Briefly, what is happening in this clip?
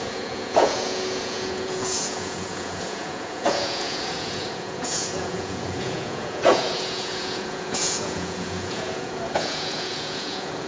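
Pneumatic bag-cutting machine running: a steady mechanical hum.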